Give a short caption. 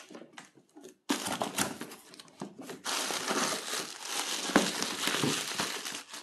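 Plastic shrink-wrap being torn and pulled off a cardboard box, in irregular rustling bursts with the box being handled.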